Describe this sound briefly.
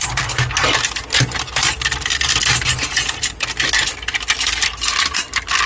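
Plastic parts of a Tobot transforming toy clicking and rattling as it is folded by hand from a car into a robot, with many quick snaps and clacks of the panels and joints.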